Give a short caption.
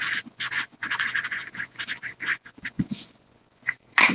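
Felt-tip permanent marker scratching across a slip of paper in short strokes as a name is written.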